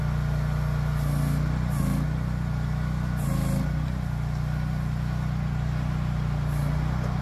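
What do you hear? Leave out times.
The 2023 Agrotk QH12 mini excavator's Briggs & Stratton 13.5 hp gas engine running steadily.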